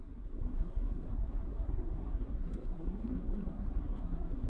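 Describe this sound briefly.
6.2-litre V8 of a 2007 GMC Yukon XL Denali heard from inside the cabin, accelerating up to highway speed over a steady low road rumble.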